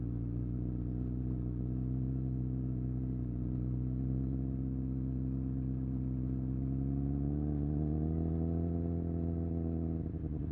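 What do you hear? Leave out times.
Suzuki GSX-S1000's inline-four engine under way at highway speed.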